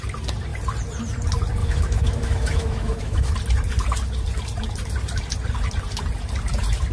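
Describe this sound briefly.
Boulder water fountain: water trickling down wet stones into a shallow pool, with many small irregular drips and splashes over a low rumble.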